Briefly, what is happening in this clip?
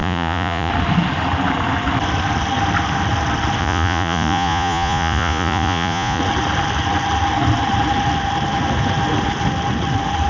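A vehicle's engine running steadily while riding along a road.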